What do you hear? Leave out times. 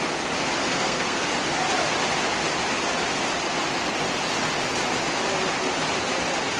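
Steady rushing hiss from a large pan of milk heating on a stove burner.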